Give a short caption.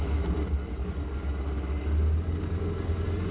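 ATV engine running under load as it climbs and drives through mud, its pitch rising and falling with the throttle.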